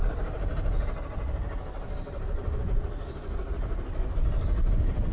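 Narrow-gauge steam train of the Rasender Roland approaching in the distance: a low, uneven rumble.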